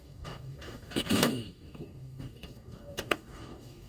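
Handling noise as glass jar candles are picked up and moved on a metal store shelf: a brief scraping rub about a second in and a sharp clink about three seconds in, over steady room hum.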